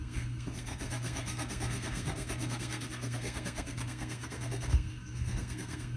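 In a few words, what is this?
pencil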